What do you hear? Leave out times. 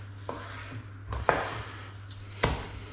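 Knife cutting and trimming pork on a cutting board: scattered soft knocks and scrapes.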